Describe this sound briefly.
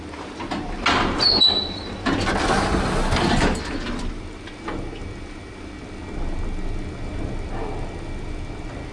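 Early Kone lift.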